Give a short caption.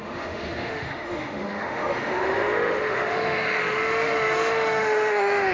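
Drift car engine held at high revs while the tyres screech in a sustained slide.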